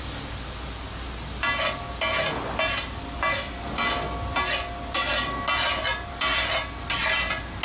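Metal spatula scraping and striking a large flat griddle while tossing rice, about two sharp ringing strokes a second starting about one and a half seconds in, over the steady sizzle of the rice frying.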